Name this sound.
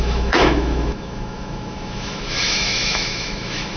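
handling noise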